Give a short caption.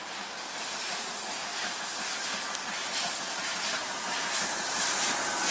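BR Britannia class 4-6-2 steam locomotive 70013 passing with a coach, its wheels clattering over rail joints and pointwork.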